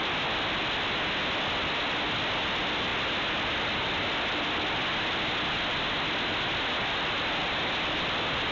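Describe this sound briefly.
Loud, steady rushing hiss of airflow over a small wing-mounted camera's microphone, with a faint, on-and-off hum beneath it.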